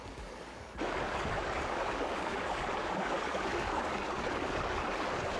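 Flowing river water, a steady rushing; about a second in it becomes abruptly louder and stays so.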